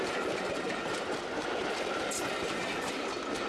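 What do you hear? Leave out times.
English Electric Class 37 diesel locomotive D6700 under power, its V12 engine getting steadily louder as it approaches and loudest as it passes close by, with a rapid clicking of wheels over the rail joints as the coaches go past.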